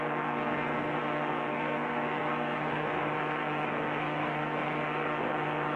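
A steady electrical hum and buzz on the helicopter's intercom audio: one unchanging low tone with many overtones. The crew put it down to interference coming from the radio.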